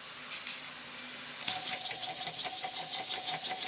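Small single-acting model steam engine with an eccentric-driven spool valve, machined from aluminium bar stock, running on compressed air: about one and a half seconds in, a rapid, even chuffing of exhaust puffs starts, several a second, over a steady thin whistle.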